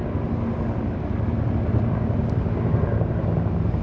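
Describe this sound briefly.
CAL FIRE Bell UH-1H Super Huey firefighting helicopter flying close overhead, its single turbine engine and two-bladed main rotor running steadily and loud.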